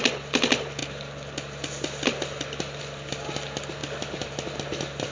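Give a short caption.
Paintball markers firing: sharp pops, some single and some in quick bursts of three or four.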